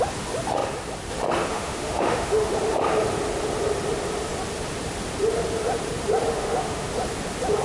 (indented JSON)
{
  "title": "Solec nad Wisłą, Polska - Early spring night on the small lake",
  "date": "2016-04-03 23:50:00",
  "description": "Raw sounds of nature.",
  "latitude": "51.07",
  "longitude": "21.76",
  "altitude": "129",
  "timezone": "Europe/Warsaw"
}